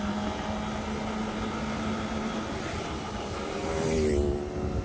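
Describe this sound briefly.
Kawasaki Ninja ZX-25R's 250 cc inline-four running at a steady cruise, with wind noise on the helmet mic.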